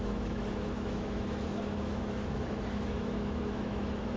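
Steady mechanical hum with a constant low tone from a room air-conditioning unit running.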